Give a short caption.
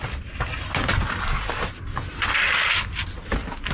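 Irregular knocks, scrapes and clatter as freshly baked round loaves are taken from a wood-fired oven and set down on a wooden table, with a steady low rumble underneath.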